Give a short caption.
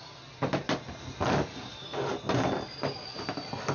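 Hammer tapping on a wall fan's electric motor.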